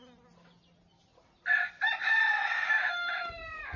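A rooster crowing once: one long call of about two seconds that starts one and a half seconds in, holds level, then drops in pitch and breaks off.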